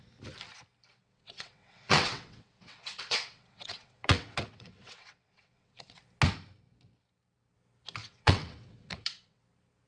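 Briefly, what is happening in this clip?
Plastic water bottle knocking and thudding as it is flipped and handled: a long string of irregular thunks and clacks, some with a short rattle after them.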